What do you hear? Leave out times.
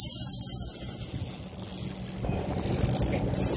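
Charter boat's engine running steadily.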